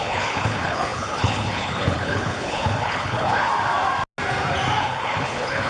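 A basketball being dribbled on a hardwood gym floor under the continuous talking and shouting of a crowd of spectators in a large sports hall. The sound drops out for a split second just after four seconds in, then carries on as before.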